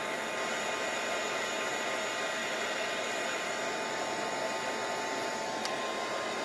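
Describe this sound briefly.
Hand-held blow dryer running steadily to dry wet watercolour on paper.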